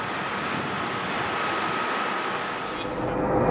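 A steady rushing noise. From about two and a half seconds in it gives way to the low rumble of a moving bus heard inside its cabin.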